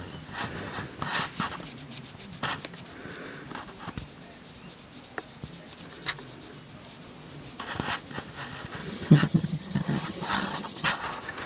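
Soft rustling and scratching on cloth in irregular short bursts as a very young kitten crawls over a fabric-covered lap and a hand moves beside it, with a low soft bump about nine seconds in.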